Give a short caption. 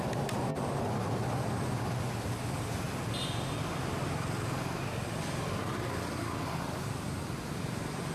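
Steady low rumble of motor traffic, with a continuous engine hum and a couple of faint clicks.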